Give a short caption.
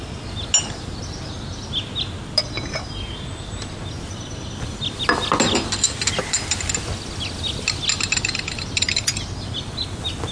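Porcelain cup, lid and spoon clinking: scattered light clinks and taps.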